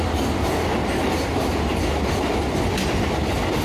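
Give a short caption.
Freight train of container flatcars passing close by, its wheels clacking over the rail joints above a steady low rumble.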